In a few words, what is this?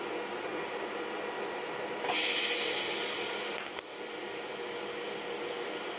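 welding arc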